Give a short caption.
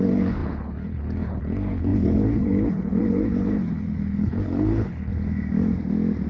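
Dirt bike engine running hard, its revs climbing and dropping over and over.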